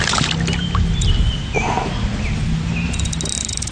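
A small bass being fought on rod and reel beside a kayak: water splashing and clicks at the start, scattered ticks, then a quick run of rapid clicks about three seconds in.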